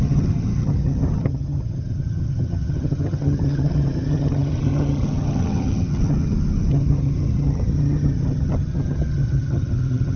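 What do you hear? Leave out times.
Suzuki V-Strom 650's V-twin engine under way, its pitch rising and falling again and again as the rider accelerates and eases off, over a steady low rumble of wind on the microphone.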